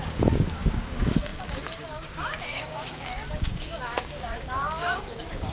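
Indistinct voices talking, with a few low thumps in the first second and a half.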